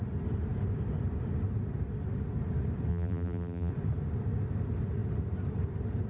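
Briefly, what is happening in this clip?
Steady in-flight cabin noise of a Boeing 787-8 Dreamliner, heard from inside the cabin at a window seat: an even, deep drone of engines and airflow.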